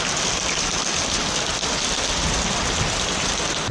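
Steady rain falling and pattering on the wet ground and surfaces, an even hiss full of small drop ticks that cuts off abruptly just before the end.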